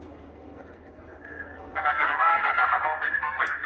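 Voices of a crowd at a bicycle race start: low chatter for the first two seconds, then louder, overlapping talking from about two seconds in.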